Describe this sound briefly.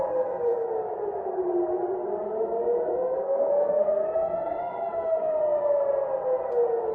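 Civil-defence air-raid siren wailing.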